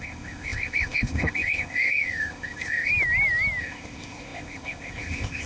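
Black swans calling: a run of short, high, rise-and-fall whistled notes, several a second, then two longer wavering whistles. Two dull thumps come about a second in.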